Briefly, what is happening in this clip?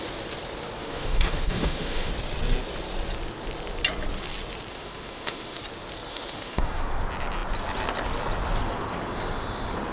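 Grilled lamb sizzling on the hot grates of an offset smoker grill as pieces are lifted off with metal tongs, with scattered clicks of the tongs.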